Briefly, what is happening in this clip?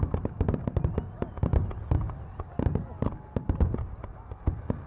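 Aerial fireworks shells bursting in a dense barrage.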